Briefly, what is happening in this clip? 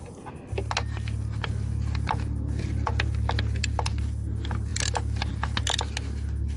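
Ratchet wrench clicking and metal tool clinks, irregular, as the crankshaft position sensor's bolt is undone with a socket.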